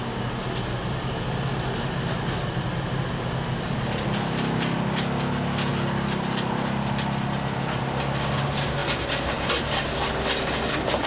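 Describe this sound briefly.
Plasser & Theurer SFM Compact ballast regulating machine running on the track while its ploughs push and scrape ballast stones.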